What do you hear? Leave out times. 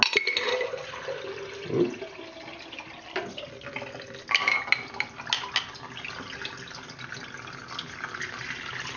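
Water running and splashing, with scattered taps and clinks of glass.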